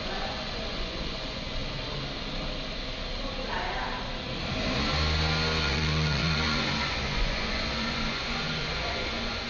龍潭南天宮, Longtan Dist. - In the temple
In the temple, Traffic sound
Taoyuan City, Longtan District, July 2017